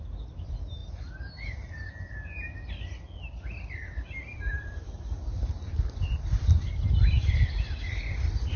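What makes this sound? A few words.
bird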